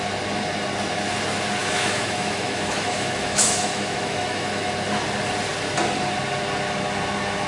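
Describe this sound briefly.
Electric potter's wheel running with a steady hum.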